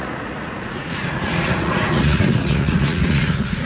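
Handheld propane torch burning with a steady rushing flame while lighting charcoal briquettes, growing louder about a second in.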